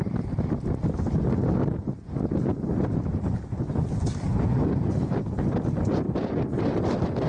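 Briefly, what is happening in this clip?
Strong wind blowing across the camera microphone: a loud, gusty buffeting that rises and falls.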